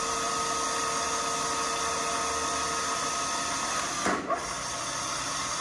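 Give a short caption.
Vertical milling machine's spindle motor running steadily while power-tapping a hole in steel.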